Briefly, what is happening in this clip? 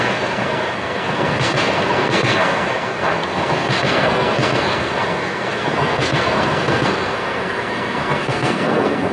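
Flatcars loaded with wind turbine blades rolling past on steel wheels.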